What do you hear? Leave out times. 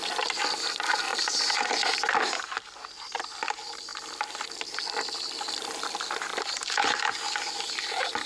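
A single manicou crab tapping and scrabbling as it moves its claws: an irregular run of dense clicks and scratches.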